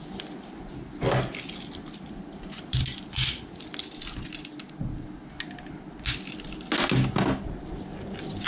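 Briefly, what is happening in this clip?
Thin plastic protective film being lifted with a pocket-knife blade and peeled off a laptop power adapter.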